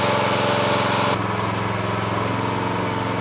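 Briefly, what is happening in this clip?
Predator 212 single-cylinder four-stroke engine running on a homemade hydraulic dyno, turning its gear pump at around 2,400–2,900 rpm.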